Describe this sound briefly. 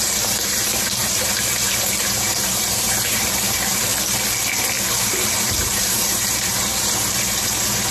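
Bacon frying on a griddle.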